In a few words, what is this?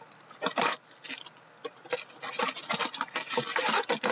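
card packs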